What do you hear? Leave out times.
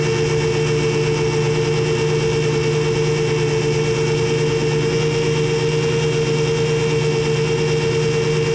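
A TBS G2 long-range FPV quadcopter's brushless motors and 7-inch propellers humming steadily in cruise.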